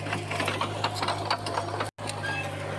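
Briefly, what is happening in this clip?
Heavy-equipment diesel engine running steadily.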